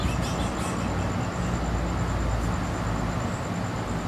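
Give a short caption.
Ducati 749's L-twin engine idling steadily.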